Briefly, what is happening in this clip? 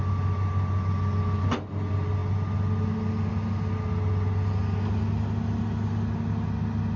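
Hitachi EX270LC crawler excavator's diesel engine running steadily, with steadier higher tones rising and dropping out above it as the machine is worked. There are three short sharp knocks.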